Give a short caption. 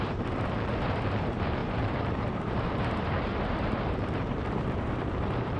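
Wind rushing over the microphone of a bike-mounted camera, mixed with tyre noise, as a mountain bike rolls along at speed. A steady, loud rush throughout.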